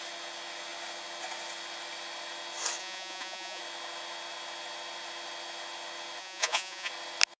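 Microwave oven running with a steady hum while a light globe heats inside it, with a brief crackle about two and a half seconds in and a few sharp cracks near the end before the sound cuts off.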